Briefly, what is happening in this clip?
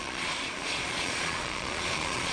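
Airbus A320-200 twin jet engines running at taxi power as the airliner taxis in.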